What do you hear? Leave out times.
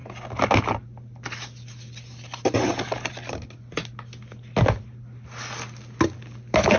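Small boxed products being set down into a cardboard shipping box one after another: irregular knocks and scrapes of cardboard on cardboard, with short rustles of packaging in between.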